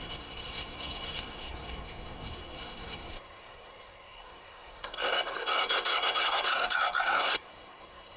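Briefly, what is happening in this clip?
Steel scriber scratching along the edge of an old mower blade onto a blued steel blank, marking out its outline: one long stroke, a shorter one.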